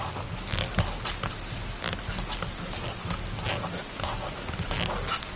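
Circular knitting needles clicking and yarn rustling as stitches are worked by hand: irregular light ticks and scrapes.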